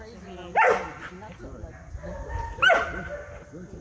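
Young Airedale terrier barking at a decoy during bite-work training: two short, sharp barks about two seconds apart.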